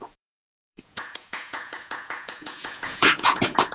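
Hands clapping over a video call: irregular claps start about a second in and grow louder near the end.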